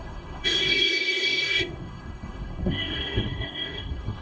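Two horn blasts from vehicles: a loud one lasting about a second, then a shorter, quieter one at a different pitch, over the low rumble of passing traffic.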